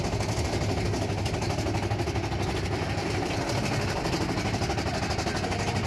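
Arrow mine-train roller coaster running along its track at speed, a steady loud rumble and fast rattling clatter of the train cars.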